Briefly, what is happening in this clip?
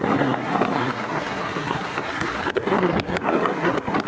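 Aerial fireworks display: a dense, continuous barrage of bangs and crackling, with many bursts overlapping and no pause.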